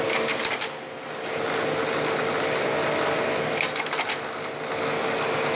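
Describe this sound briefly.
Index 25 automatic turret lathe running and cutting 303 stainless steel, a steady mechanical whine with clicking and rattling from its slides and turret.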